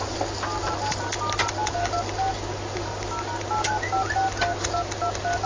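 An iPhone's dial pad sounding a quick, uneven run of short two-note keypad tones as digits are tapped in, checking that the touchscreen responds.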